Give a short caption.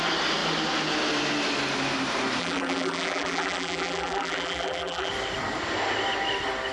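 A formation of seven PZL-130 Orlik turboprop trainers flying past. The engine drone falls steadily in pitch as they pass.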